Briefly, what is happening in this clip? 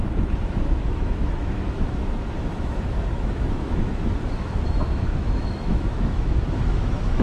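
Steady low rumble of wind buffeting an action camera's microphone while a bicycle rolls over stone paving.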